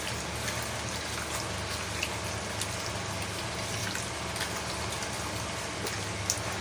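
Wet squelching and small sticky clicks of raw chicken pieces being squeezed and mixed by hand in a yogurt-and-spice marinade, over a steady low hum.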